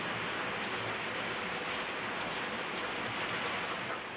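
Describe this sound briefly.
Torrential thunderstorm rain pouring down in a dense, steady hiss.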